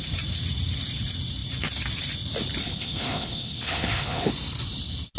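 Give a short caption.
Night insects such as crickets chirring in a steady high-pitched chorus, with a few faint clicks and taps.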